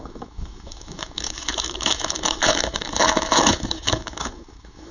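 A Prizm retail trading-card pack's wrapper being torn open and crinkled by gloved hands, crackling for about three seconds with a few sharper rips in the middle.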